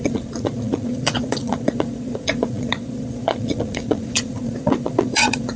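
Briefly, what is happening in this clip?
Close-miked biting and chewing of a hard chunk of eating clay spread with chocolate paste.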